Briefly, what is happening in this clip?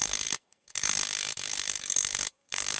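Small ball-peen hammer peening a sheet-steel helmet ocular on an anvil, stippling its surface. The strikes come so fast they run together into a steady metallic clatter with a high ring, in repeated stretches that stop abruptly.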